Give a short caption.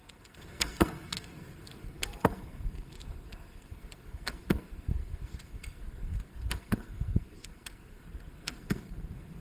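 A whip being cracked.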